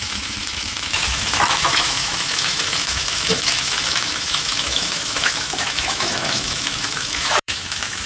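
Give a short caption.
Pieces of food frying in hot oil in a pan: a steady sizzle full of small crackles and pops, with a few sharper clicks mixed in.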